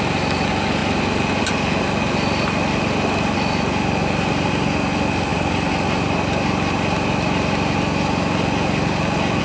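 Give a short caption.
Chicken wings sizzling on a grill grate over an open wood fire, a steady hiss with a couple of sharp clicks.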